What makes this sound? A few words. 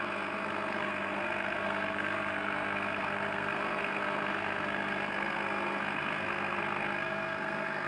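coffee machine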